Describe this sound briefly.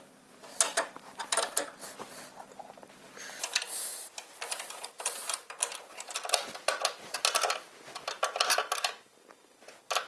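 A hand file rasping on a wrought-iron wagon brace in repeated strokes.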